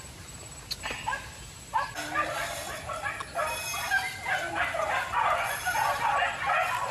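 Hunting dogs yipping and whining in short, high, overlapping calls that come thick and fast from about one and a half seconds in.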